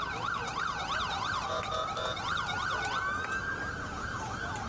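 Emergency sirens, at least two overlapping. One runs in a fast yelp, sweeping up and down about three times a second. Another rises and falls more slowly in a wail. Under them is a steady low rumble.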